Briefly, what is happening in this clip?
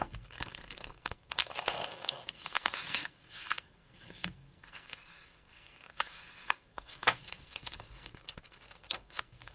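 Close-up handling of decorative paper sheets and stickers: irregular rustling, crinkling and tearing-like peeling sounds with short clicks as pieces are shuffled and set down.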